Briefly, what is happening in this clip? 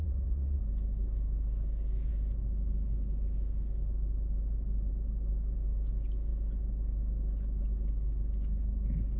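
Steady low rumble of a car heard from inside its cabin while it sits stopped, most likely the engine idling, with faint light clicks scattered through it.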